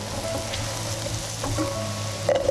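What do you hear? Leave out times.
Butter sizzling in a hot nonstick pot.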